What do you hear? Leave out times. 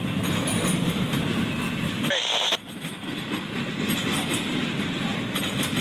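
Double-stack intermodal container cars of a freight train rolling past at speed: a steady rumble of steel wheels on rail with repeated clacks.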